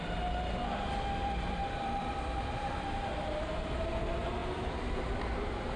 Xinpu Station, New Taipei City - in the MRT station